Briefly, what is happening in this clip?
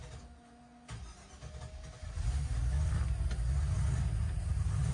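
Chevy 350 V8 started with the key: a few clicks.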